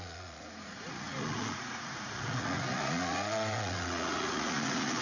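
Lada Niva's engine revving up and down as it pushes through a flooded mud channel, with the churning and splashing of water around its wheels. The engine and the water get louder about two seconds in.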